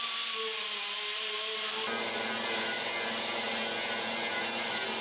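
Angle grinders grinding rust off the snowmobile's steel tunnel down to bare metal. One grinder runs alone at first, and a second grinder joins about two seconds in.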